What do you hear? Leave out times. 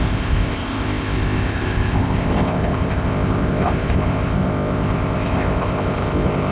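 A small engine running steadily at idle, an even low hum.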